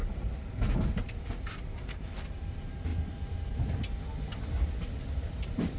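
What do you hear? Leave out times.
Steady low rumble of an airliner cabin.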